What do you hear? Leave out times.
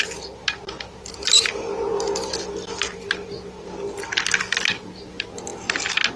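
Plastic fork tines tapping and scraping on a stainless steel plate as they push clear beads around: irregular sharp clicks and short scrapes.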